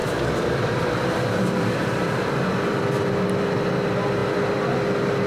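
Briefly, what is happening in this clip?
Vintage 1967 Otis traction elevator's machinery running after a hall call.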